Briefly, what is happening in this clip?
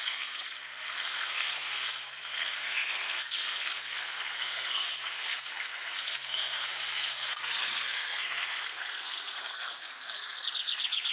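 Steady rush of running water with birds chirping, and rapid high trills coming in a few times.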